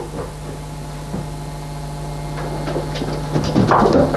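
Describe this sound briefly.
Thumps and bangs against a closed door and wall, in several bursts of quick knocks with short gaps between, as if from people scuffling in the room behind it. A steady low hum runs underneath.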